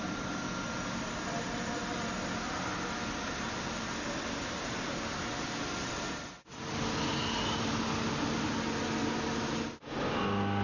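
Steady mechanical hum and whir of a CNC vertical machining center's motors, pump and fans running, with a few steady hum tones. It breaks off sharply twice, and a stronger, deeper hum comes in near the end.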